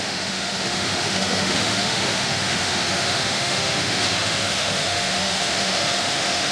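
Two diesel tractor engines, a Farmtrac 45 hitched in front of a Mahindra 575 DI, running together under load as they pull a loaded sugarcane trolley, a steady loud engine drone.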